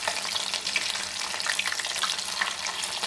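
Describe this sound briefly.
Battered chicken pieces deep-frying in hot oil in a kadai: a steady sizzle with constant fine crackling, while a wooden spatula turns the pieces in the oil.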